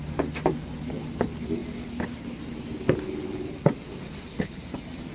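Footsteps in sneakers climbing concrete stairs: short, sharp steps at an uneven pace, about one every half to three-quarters of a second.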